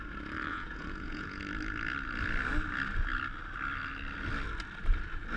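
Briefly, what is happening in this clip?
Dirt bike engine heard from the rider's helmet.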